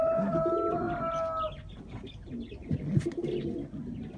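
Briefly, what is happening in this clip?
A white pigeon brooding its squabs gives repeated low coos and grunts, in the defensive manner of a sitting bird whose nest is being reached into.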